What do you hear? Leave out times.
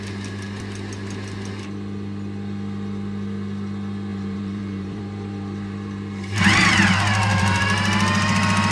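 Yamata FY5565 industrial sewing machine stitching in bursts over a steady motor hum.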